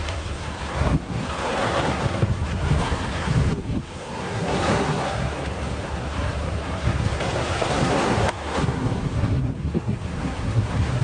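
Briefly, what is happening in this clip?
Small waves of a calm sea washing onto the beach.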